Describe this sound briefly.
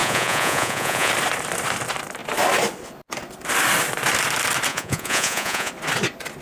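Dry Crunch Berries cereal pouring from its box into a clear plastic cereal container.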